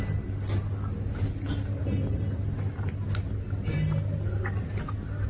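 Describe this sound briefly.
Close-miked chewing and wet mouth sounds of a person eating dosa dipped in coconut chutney, with scattered short sharp clicks, over a steady low hum.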